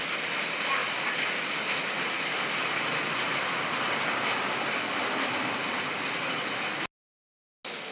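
Rain falling steadily, an even hiss of drops. About six and a half seconds in it cuts off suddenly for most of a second, then comes back quieter.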